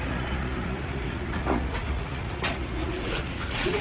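Steady low rumble and hiss of outdoor background noise, with a couple of faint, brief voice-like sounds.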